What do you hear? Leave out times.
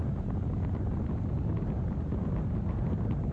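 Wind rushing over the microphone, mixed with the 1991 Kawasaki Voyager's engine and road noise while riding at speed.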